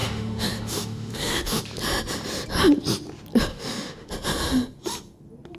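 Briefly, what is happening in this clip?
A woman sobbing and breathing hard in short gasps, with a few brief whimpering catches in her voice.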